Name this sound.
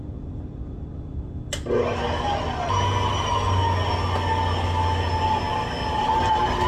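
stand mixer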